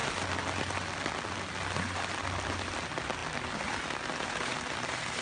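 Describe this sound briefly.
Heavy downpour falling on wet pavement and standing floodwater, a steady hiss.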